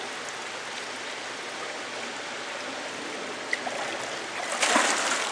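Water pouring steadily into a hatchery fish tank from its inflow pipe, with a louder splash about four and a half seconds in as a muskie is held in the water.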